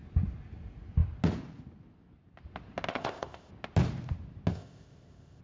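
Fireworks exploding: several sharp bangs with a rumbling tail, the loudest about three and a half seconds in, and a quick run of crackling pops just before it.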